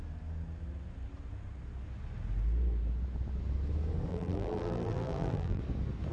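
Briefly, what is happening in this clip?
Subaru WRX STI's turbocharged flat-four engine pulling hard.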